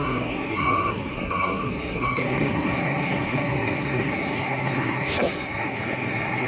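Reversing alarm of a Terex rough-terrain crane beeping about one and a half times a second over its running engine as the crane backs up the ramps onto a lowboy trailer. A brief loud sharp sound stands out about five and a half seconds in.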